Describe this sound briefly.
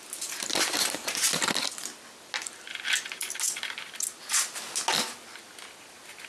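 Socket ratchet clicking rapidly in two long spells as the fork-leg axle pinch bolts are run in, with a few sharp metallic knocks of tools in between.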